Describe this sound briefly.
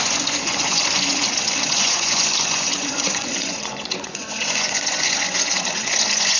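Dry elbow macaroni sliding out of a glass jar and pouring into a steel pot of boiling water: a steady rushing, pattering hiss of the pasta falling into the bubbling water.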